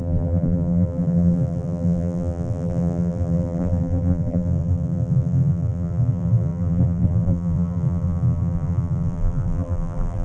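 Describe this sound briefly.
Steady rumble of wind buffeting a bike-mounted camera's microphone.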